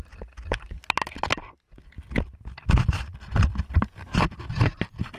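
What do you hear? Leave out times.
Irregular scraping, rubbing and knocking of a camera being pushed through a hole in the floor and moved around the space beneath, with a few short pauses.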